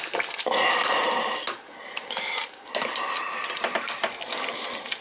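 A spoon stirring thick split pea and ham soup in a slow cooker's crock, with irregular clicks and knocks of the spoon against the pot and stretches of wet scraping.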